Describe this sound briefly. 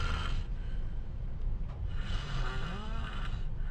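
A person snoring heavily.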